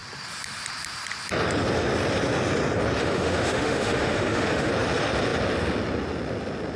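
Portable canister gas camping stove lighting: gas hissing as the valve opens, a few sharp igniter clicks, then the burners catching about a second in and burning with a steady rushing sound that slowly eases toward the end.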